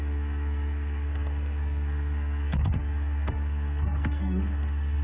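Computer keyboard and mouse clicks: a loud cluster of clicks about two and a half seconds in and a single click shortly after, over a steady low hum.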